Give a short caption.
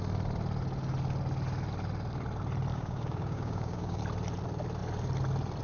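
Small boat's motor running steadily at trolling speed, a low even hum.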